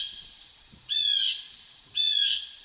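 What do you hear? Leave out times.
Three bird recordings in a row. First a blue jay gives about six short calls, evenly repeated. Next come a couple of short calls from common goldeneyes over a steady hiss, and last a Baltimore oriole with two rapid series of chattering notes.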